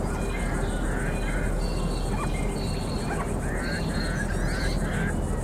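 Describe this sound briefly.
Grey-crowned babblers calling.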